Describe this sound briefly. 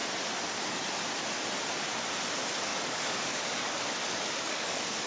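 Steady hiss and wash of ocean surf breaking along a sandy beach.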